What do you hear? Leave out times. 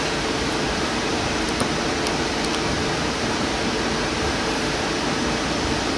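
Doosan Puma 2600 CNC lathe running with a steady machine hum and a constant low tone.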